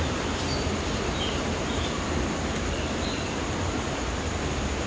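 Woodland ambience: a steady hiss and low rumble with faint, short bird chirps scattered every second or so.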